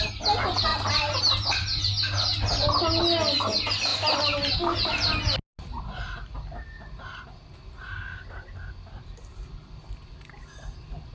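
Chickens clucking, with a rapid run of high chirping over them. About six seconds in the sound cuts out briefly, then drops to much quieter, scattered yard sounds.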